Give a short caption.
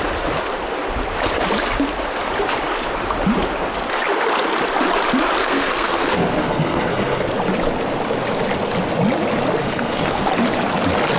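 A flowing mountain stream runs steadily over rocks.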